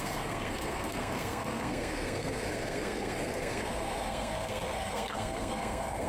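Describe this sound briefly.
Small camp stove burning with a steady hiss while food sizzles in a metal mess tin, with occasional clinks and scrapes of metal utensils against the pan.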